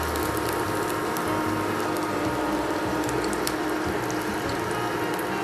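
Slices of chicken luncheon meat pan-frying in a little oil: a steady sizzle with many fine crackles.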